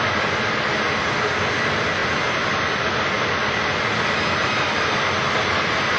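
Plastic bag making machine running: a steady, even mechanical noise with a faint high whine.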